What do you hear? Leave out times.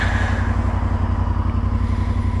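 Honda Varadero XL1000VA's V-twin engine running steadily at low revs.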